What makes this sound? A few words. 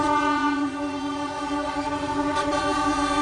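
truck horn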